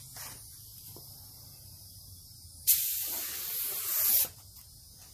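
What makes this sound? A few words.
spray gun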